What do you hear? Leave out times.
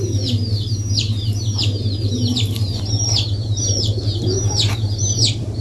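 Chicks peeping: a rapid, unbroken stream of high, falling chirps over a steady low hum.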